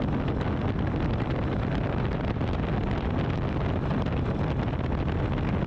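Wind buffeting the microphone over the steady drone of a Harley-Davidson V-twin motorcycle cruising at highway speed.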